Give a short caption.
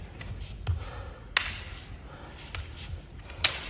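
Scattered sharp clacks of bamboo shinai knocking together as two kendo fighters grapple at close quarters, with a few low thuds of bare feet on a wooden floor, ringing in a large hall.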